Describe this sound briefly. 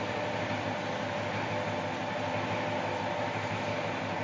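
SAFO DZJB 250 long-belt sander running, its motor and sanding belt giving a steady hum and whir.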